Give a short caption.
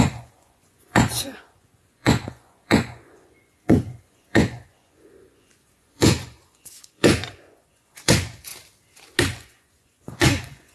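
A machete chopping into a standing tree trunk.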